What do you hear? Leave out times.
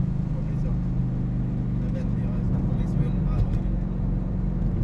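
Lamborghini engine heard from inside the cabin while driving.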